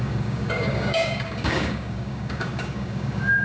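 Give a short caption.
Steady low mechanical hum, with scattered clinks and clatters of kitchenware.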